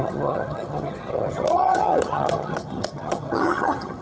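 Footballers shouting and calling to each other during play, loudest about two seconds in, with a run of sharp smacks roughly a third of a second apart through the middle.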